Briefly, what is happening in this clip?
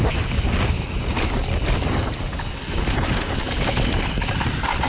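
Wind buffeting the microphone of a mountain bike's on-board camera while riding a dirt trail, with irregular knocks and rattles from the bike over rough ground.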